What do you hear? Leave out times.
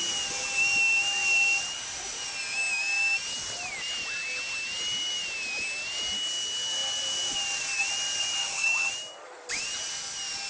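Table-mounted electric router running with a steady high-pitched whine, its pitch sagging and recovering several times as wood is fed past the bit.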